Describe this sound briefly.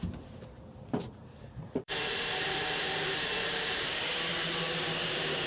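Handheld electric cut-off grinder running steadily with a constant whine, cutting through the rusted sheet-metal cab floor.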